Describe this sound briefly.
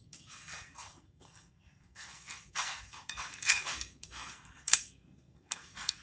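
Metal parts of a Tianhong sewing-machine servo motor clinking and knocking as the motor is fitted to its mounting bracket by hand.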